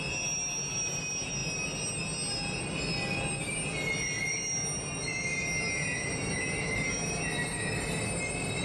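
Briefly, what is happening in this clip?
Intermodal freight train of pocket wagons loaded with semi-trailers rolling slowly past, its wheels squealing in a chorus of high-pitched tones.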